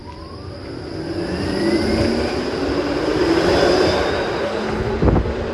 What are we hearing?
Soundscapes > Urban
Tram passing Recording 25
The sound comes from a tram moving along steel rails, produced mainly by wheel–rail contact, the electric drive, and braking systems. It is characterized by a low-frequency rolling rumble, and rhythmic rail noise with occasional high-pitched braking squeals as the tram passes. The recording was made outdoors near a tram line in Hervanta, Tampere, using recorder in iPhone 12 Pro Max. The purpose of the recording is to provide a clear example of a large electric vehicle pass-by for basic audio processing and movement-related sound analysis.
Tram, Rail, Train